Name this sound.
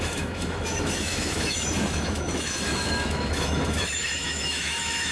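freight train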